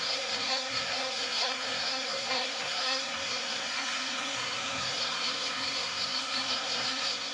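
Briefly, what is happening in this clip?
An electric machine motor running steadily, with a constant high whine and a hissing edge.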